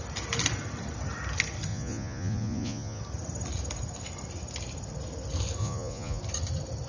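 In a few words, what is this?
plastic cover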